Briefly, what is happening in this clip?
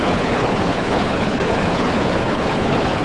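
River rapids rushing steadily: a loud, unbroken wash of whitewater.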